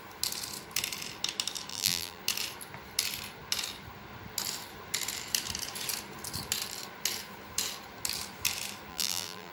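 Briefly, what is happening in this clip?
Cowrie shells dropped one by one into the cups of a pallanguzhi board as a handful is sown round it.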